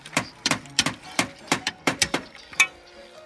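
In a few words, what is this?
slate cutter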